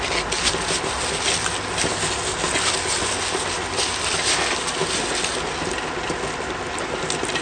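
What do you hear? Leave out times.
Scattered small clicks and crunches of dry ration crackers being bitten and handled, over a steady low background hum.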